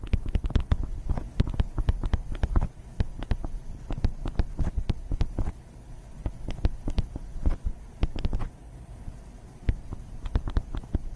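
Stylus writing on a tablet, picked up close by the microphone: a rapid, irregular run of taps and clicks with low thuds, and short pauses between words.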